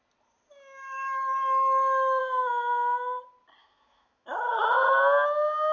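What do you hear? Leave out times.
Jack Russell terrier howling while left home alone.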